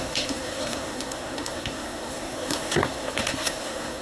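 Small hand tool clicking and tapping against the metal frame of an LCD panel while prying at its edge: a single click early, then a quick cluster of clicks near the end.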